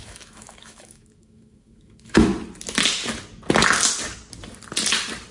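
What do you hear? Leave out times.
Hands squeezing, folding and stretching a large mass of thick slime, making irregular runs of wet squelches and crackling pops, with a few short pauses between handfuls.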